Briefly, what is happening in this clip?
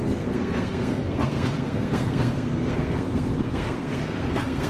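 Long freight train of covered wagons rolling past at steady speed, a continuous rumble of wheels on rail.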